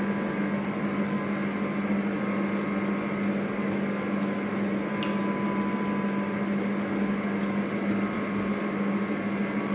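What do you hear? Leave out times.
A steady low electrical hum throughout, with faint wet chewing and squishing of rice and boiled kangkong being eaten by hand, and a few light clicks.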